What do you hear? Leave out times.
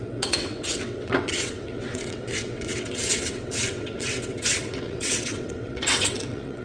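Irregular metallic clicks and clinks of a hand ratchet and loose Torx bolts as the throttle body is unbolted from the intake plenum.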